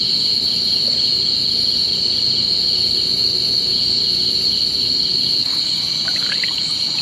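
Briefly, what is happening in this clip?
Night chorus of crickets.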